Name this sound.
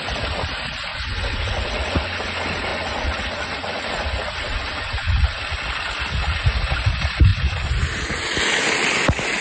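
running water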